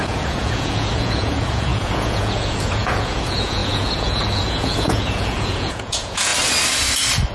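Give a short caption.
Outdoor background noise with a steady low hum and a few short high chirps.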